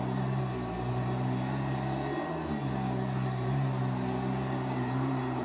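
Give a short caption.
1976 Eureka WideTrack upright vacuum cleaner running on high speed, its motor pitch shifting up and down as it is pushed back and forth over carpet.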